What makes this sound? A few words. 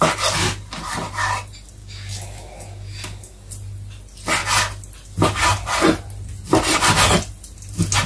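scraping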